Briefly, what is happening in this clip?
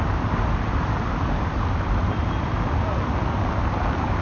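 City traffic ambience: a steady rumble of passing road vehicles.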